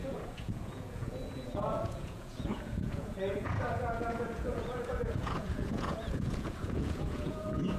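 Horse's hoofbeats on arena sand as it canters, coming as uneven low thuds.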